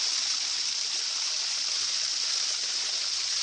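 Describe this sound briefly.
Steady, unbroken rush of water noise with a constant high hiss over it.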